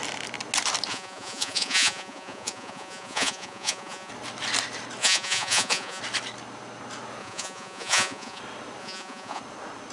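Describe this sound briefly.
Scattered light plastic clicks and taps as a plastic pry tool flips up the ribbon-cable connector latches on a Dell Latitude D430 laptop and the old keyboard is handled and lifted away, with one louder click late on.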